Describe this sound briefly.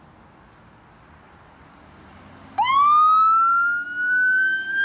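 Ambulance siren in slow wail mode, rising and falling in long sweeps.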